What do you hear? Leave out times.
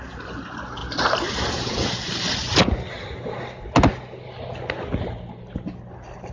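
BMP infantry fighting vehicle fording a river: its engine hums steadily under sloshing, gurgling water, with scattered sharp knocks.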